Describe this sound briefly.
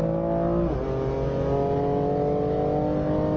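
Car engine under hard acceleration, its note climbing steadily in pitch.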